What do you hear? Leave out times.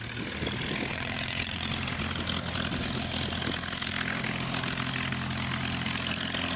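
P-51 Mustang's Packard Merlin V-12 engine and propeller at takeoff power on the takeoff roll.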